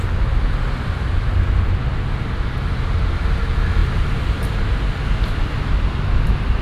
舊社公園, Beitun Dist., Taichung City - Walking in the park
Walking in the park, Traffic sound, Site construction sound, Bird call, Binaural recordings, Sony PCM D100+ Soundman OKM II
Beitun District, Taichung City, Taiwan, 1 November 2017, ~15:00